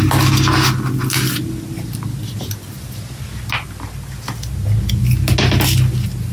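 Hands handling paper sticker sheets and pressing a sticker onto a planner page: short rustles, scratches and small sharp clicks, with a low hum underneath that swells near the start and again about five seconds in.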